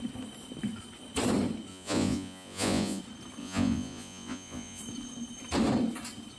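A hiker's footsteps along the trail: irregular footfalls, roughly one a second, each a short thud.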